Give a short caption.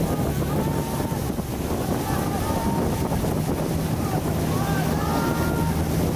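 A boat engine running steadily at an even pitch.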